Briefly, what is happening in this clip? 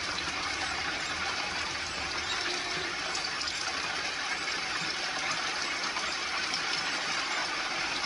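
Steady hiss of heavy rain on a vehicle's windshield and body, heard from inside the moving vehicle, with a low rumble underneath.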